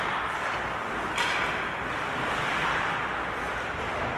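Ice hockey rink during play: a steady, echoing hiss of skates on the ice and distant play. Two sharper sounds cut through it, one at the start and one about a second in.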